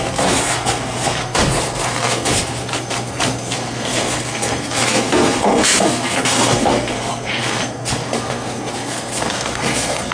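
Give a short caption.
Light-contact kung fu sparring: irregular slaps and thuds of strikes, blocks and footwork on the mats.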